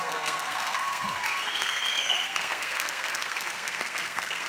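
A large cinema audience applauding in a sustained ovation: dense clapping with a few voices cheering over it.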